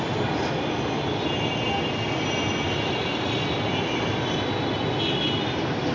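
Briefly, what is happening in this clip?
Steady din of distant city traffic, with faint vehicle horns sounding now and then.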